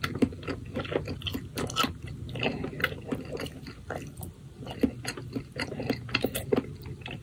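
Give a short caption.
A person biting and chewing a spice-crusted, oven-roasted chicken drumstick: continuous wet chewing with many small crunches and clicks.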